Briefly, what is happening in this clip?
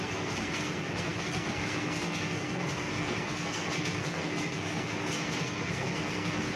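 Antique wool carding machine running steadily as dyed wool is carded onto its cloth-covered drum: a continuous mechanical clatter with a steady hum.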